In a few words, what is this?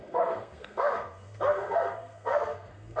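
dog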